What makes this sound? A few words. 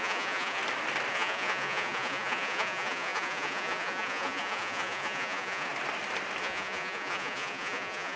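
applause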